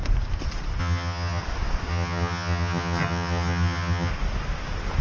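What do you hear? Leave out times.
Wind rumbling on a GoPro microphone during a fast downhill mountain-bike descent, with the Norco Aurum downhill bike's tyres rolling over dirt and roots and the bike rattling.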